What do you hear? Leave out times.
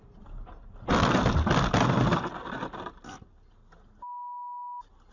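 Car-interior road rumble.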